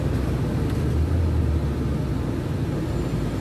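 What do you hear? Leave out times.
Scania CityWide LF 10.5 CNG city bus under way, heard from inside the cabin: a steady low engine drone with road noise.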